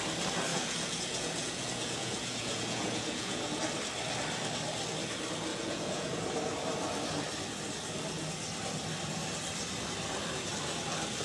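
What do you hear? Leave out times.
HO-scale Tenshodo brass Southern Pacific 4-6-2 model steam locomotive running along the track, with the steady whirr of its small electric motor and gearing.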